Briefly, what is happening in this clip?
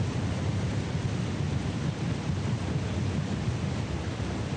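A loud, steady rushing noise with no tone or rhythm, spread evenly from a low rumble up to a hiss.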